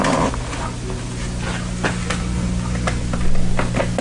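A motorcycle helmet being pulled on and its chin strap worked, giving faint scrapes and ticks over a steady low hum. One sharp click comes near the end.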